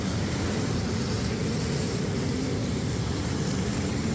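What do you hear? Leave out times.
Several demolition derby cars' engines revving together at once, their pitches rising and falling.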